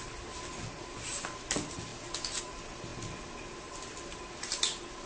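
Paper banknotes and plastic zip envelopes being handled: scattered light rustles and small clicks, with one sharper click near the end.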